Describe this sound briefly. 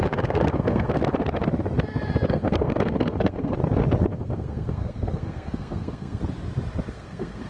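Wind buffeting a microphone moving along a road, over the running noise of traffic and motor scooter engines.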